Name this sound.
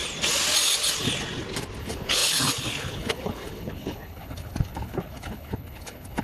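machine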